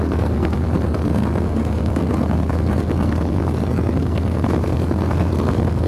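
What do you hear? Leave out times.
Cessna 152's four-cylinder Lycoming engine and propeller running at a steady drone, heard from inside the cockpit as the plane rolls across a grass airfield.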